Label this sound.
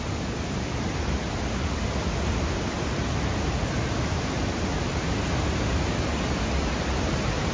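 creek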